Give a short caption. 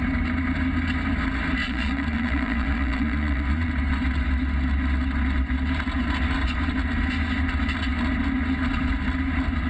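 Polaris RZR side-by-side's engine running at a steady pace while the vehicle drives along, heard from inside the open cab.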